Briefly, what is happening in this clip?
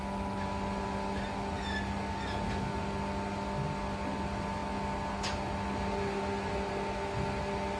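Onboard running sound of a JR 415-series electric train's motor car: the traction motors hum in several steady tones over the rumble of wheels on rail as the train runs at speed.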